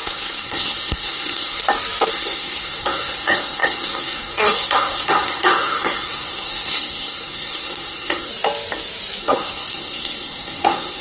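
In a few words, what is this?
frying garlic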